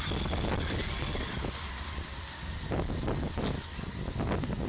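A car rolling slowly over wet cobblestones and pulling up, its tyres and engine under a loud, steady low rumble. A few short knocks come about three to four and a half seconds in.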